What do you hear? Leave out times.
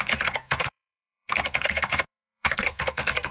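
Rapid computer keyboard typing, keystrokes clicking in quick runs, heard in three stretches separated by short gaps of complete silence.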